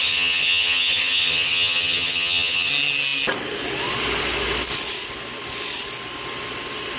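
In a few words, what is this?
belt grinder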